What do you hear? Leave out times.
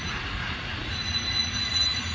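N scale model autorack freight cars rolling past on the track: a steady low rumble of wheels on rail, with a thin high wheel squeal that comes and goes in short, regular pulses.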